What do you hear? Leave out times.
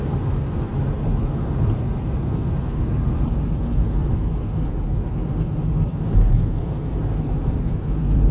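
Car engine and road noise heard from inside the cabin while driving at low speed: a steady hum whose engine note steps up and down a few times.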